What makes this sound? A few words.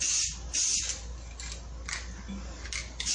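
spray paint can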